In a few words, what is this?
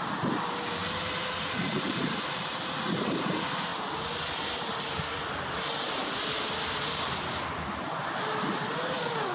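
hovercraft fan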